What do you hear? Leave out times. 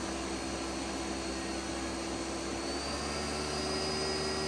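Countertop blender running on a liquid load of oil-and-vinegar dressing, whipping it into an emulsion.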